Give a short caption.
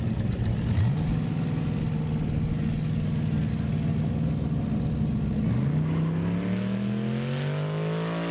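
Drag-racing cars launching and accelerating hard down the strip.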